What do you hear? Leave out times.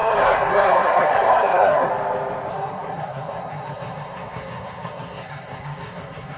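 Chime steam whistle of a narrow-gauge steam locomotive blowing two long blasts.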